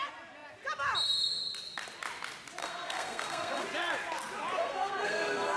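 A referee's whistle: one short, steady, high blast about half a second in, stopping the wrestling bout. Spectators' voices run throughout, and dull knocks follow from about one and a half seconds in.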